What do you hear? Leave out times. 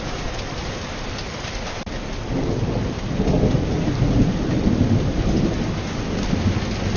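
Steady heavy rain hissing.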